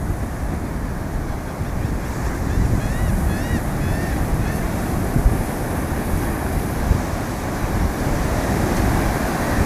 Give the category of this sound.
Soundscapes > Nature